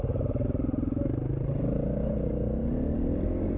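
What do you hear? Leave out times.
Husqvarna FE350 four-stroke single-cylinder enduro bike, heard from on board.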